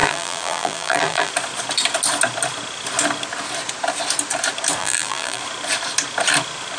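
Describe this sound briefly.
Irregular small clicks, ticks and scrapes of a wire being fitted into a circuit-board screw terminal and the terminal screw turned with a small screwdriver.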